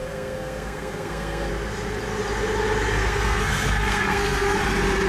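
Low rumble of an approaching freight train's GE diesel locomotives, growing steadily louder, with a heavy road truck passing about three and a half seconds in.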